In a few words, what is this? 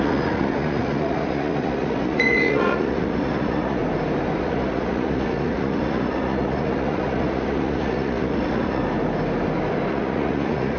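diesel locomotive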